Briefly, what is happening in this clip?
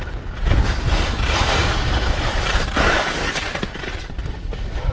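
Wind buffeting a helmet- or body-mounted action camera's microphone while skiing.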